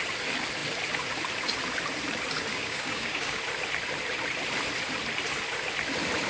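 Steady rushing of a small stream flowing.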